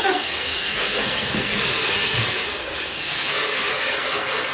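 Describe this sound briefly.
A steady hiss that goes on without a break.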